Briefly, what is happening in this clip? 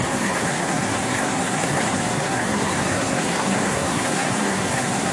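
Kubota DC70 rice combine harvester running steadily as it cuts and threshes rice: a loud, unbroken machine drone with a constant low hum.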